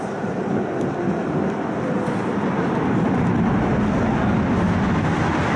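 Electric tram running, heard from inside the car: a steady rumble of wheels and running gear on the rails that grows louder about halfway through as it passes under a concrete overpass.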